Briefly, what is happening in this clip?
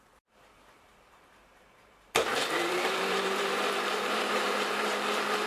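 Mixer-grinder with a stainless steel jar wet-grinding soaked spices and cashews into a paste.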